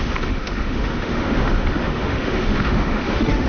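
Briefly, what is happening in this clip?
Kona Process X mountain bike descending rocky dirt singletrack at speed: a continuous rumble and clatter of the tyres over dirt and rocks and the bike rattling.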